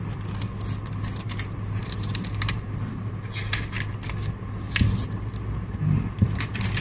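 Match Attax trading cards and plastic binder sleeves being handled: scattered soft rustles, scrapes and clicks over a steady low hum.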